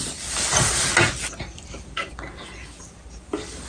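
A metal spoon knocking and scraping in a mixing bowl while scooping thick no-bake cheesecake filling: one sharp click about a second in, then a few faint ticks.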